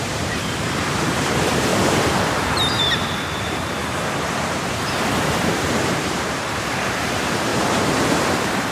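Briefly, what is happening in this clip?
Ocean surf breaking on a rocky shore.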